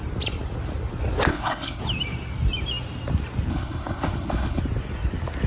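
A single sharp click about a second in: an 8-iron striking a golf ball off the tee. Faint bird chirps follow soon after.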